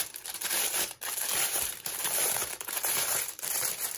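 Clear plastic packaging crinkling and rustling as hands dig through it to reach a diamond painting kit's bundle of small bagged drills; an irregular, crackly rustle that comes and goes.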